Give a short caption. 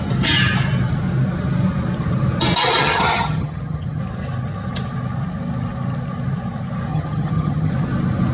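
Stainless steel cooking pot and its metal lid knocking and clattering as the lid is handled and lifted off.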